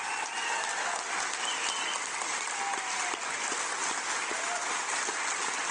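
Audience applauding steadily, dense clapping with a few voices through it.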